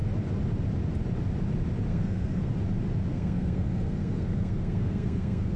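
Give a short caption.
Steady, deep rumble of an airliner cabin in flight: jet engine and airflow noise heard from a window seat over the wing.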